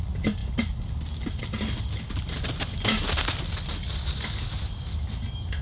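Sheet-metal stovepipe sections clinking and scraping as they are handled and fitted together. A string of sharp metallic knocks, the loudest a little after two and a half seconds in, plays over a steady low rumble.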